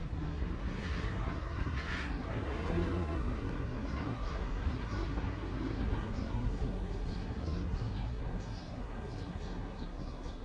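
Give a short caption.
A car driving slowly along a city street: a steady low rumble of road and wind noise with a faint engine hum that rises and falls in pitch.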